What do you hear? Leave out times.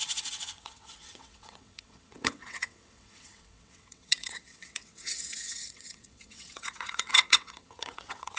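Small plastic containers handled with sharp clicks and taps, and foam beads and star glitter shaken out of them onto slime in several short hissing, rattling pours.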